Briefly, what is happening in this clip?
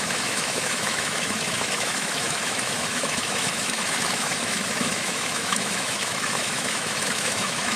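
A mountain stream running steadily.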